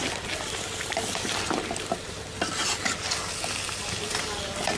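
A wooden spatula stirs sliced kohlrabi and potato in a metal karahi, scraping and knocking against the pan over a steady sizzle of frying in oil, with a sharper knock near the end.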